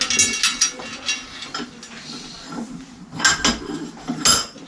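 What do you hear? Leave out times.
Small steel parts of a Sachs Maillard freewheel clinking and tapping against the hub and tool.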